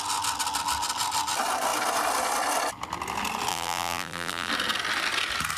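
Toy garbage trucks rolling on a wooden board, their plastic wheels and toy drive gearing making a steady rattling whir. The sound breaks off and changes abruptly about two and a half seconds in as a different truck takes over.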